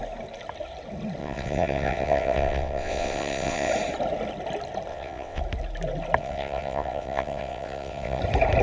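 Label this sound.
scuba bubbles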